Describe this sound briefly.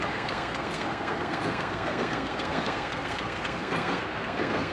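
A set of diesel locomotives running light through a rail yard, rolling past and away with their wheels clicking over rail joints and switches amid a steady running noise.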